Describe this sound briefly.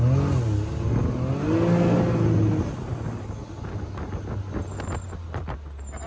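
Can-Am Maverick 1000 side-by-side driven hard across soft sand dunes, its engine pitch rising and falling as the throttle is worked.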